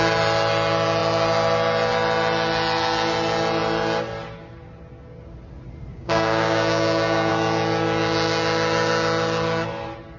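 The ferry MV Peralta's ship horn sounding two long, steady blasts of about four seconds each, about two seconds apart.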